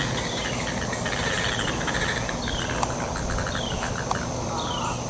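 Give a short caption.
Birds calling in the tree canopy.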